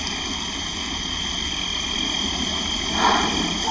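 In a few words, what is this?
ambience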